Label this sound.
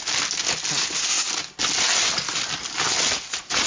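plastic packaging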